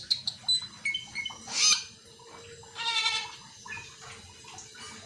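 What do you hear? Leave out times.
Asian glossy starling (cucak keling) singing in irregular bursts.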